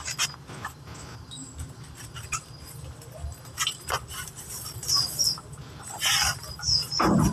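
Mostly quiet, with a few faint, scattered knocks and scrapes as a truck's heavy dual rear wheels are pulled off the hub; the loudest, a short scrape, comes near the end.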